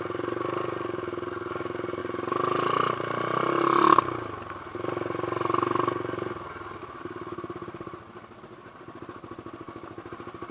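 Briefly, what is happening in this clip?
Off-road trail motorcycle engine running while riding, swelling with throttle a few times.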